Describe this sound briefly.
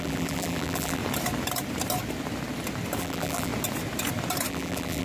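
Metal spoon knocking and scraping against a steel bowl as rice is tipped from it into an aluminium cooking pot, a string of sharp clicks over a steady rushing background noise.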